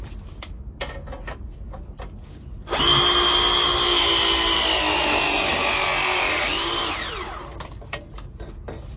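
Milwaukee M12 battery press tool running a press cycle on a copper press-fitting elbow. The motor starts suddenly about three seconds in, its whine sinking slowly in pitch as the jaws close on the fitting under load, then a short glide up and down before it stops about seven and a half seconds in. Light handling clicks before and after.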